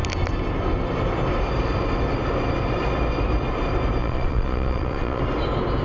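Steady road and engine noise heard inside a car cabin at motorway speed, with a few sharp clicks just after the start.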